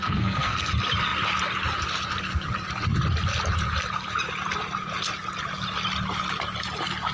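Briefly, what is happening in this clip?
Shallow water trickling and gurgling steadily.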